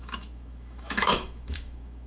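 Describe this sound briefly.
Keurig single-serve coffee maker being loaded and started: a few plastic clicks.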